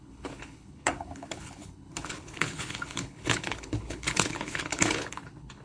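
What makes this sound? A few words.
flour bag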